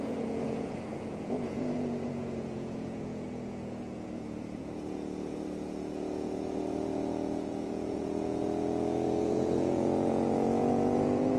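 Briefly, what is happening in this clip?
KTM 990 SMR's V-twin with a Leo Vince exhaust, heard from the bike at speed with wind rush.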